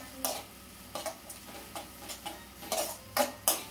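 A steel spoon scraping and clinking against a metal kadai as sliced onions and capsicum are stirred, in irregular strokes, the loudest three close together near the end.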